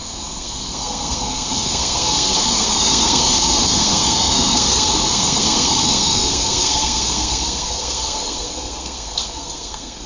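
National Express passenger train passing close by on the rails, its rumble and hiss swelling to a peak midway and fading as it goes, with a faint steady whine throughout.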